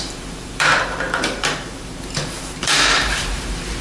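Scope being attached to an Absolute Zero quick-detach claw mount on an AR-15: two sharp metal clicks, a lighter one about a second in and a louder snap near three seconds as the claws seat and lock in the spring-loaded base.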